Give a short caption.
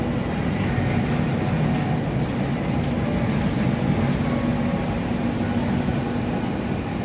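Steady low rumble of city traffic, with a hum running through it.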